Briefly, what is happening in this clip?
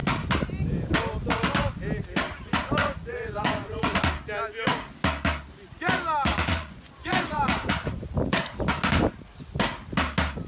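A military field drum beating a steady marching cadence, sharp rapid strokes, with voices talking in the background.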